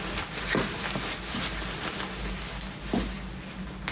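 Soft rustle of quilted jacket fabric being handled, with a few faint clicks as sewn-on snap fasteners on the sleeve are worked open; the snaps are new and still stiff.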